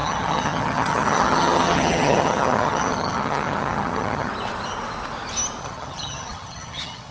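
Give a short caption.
A car passes on the street.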